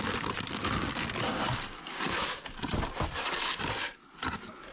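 Plastic feed bag crinkling and rustling as it is handled, with a plastic scoop digging into grain chicken feed; the noise dies down about four seconds in.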